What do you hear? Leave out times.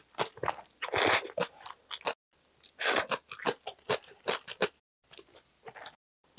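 Close-miked eating of ramyeon: noodles slurped into the mouth, with wet chewing clicks and smacks between.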